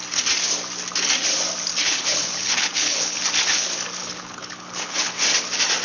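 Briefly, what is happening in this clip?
Water trickling and splashing among wet expanded clay pebbles in an aquaponics grow bed, with hands digging through the pebbles.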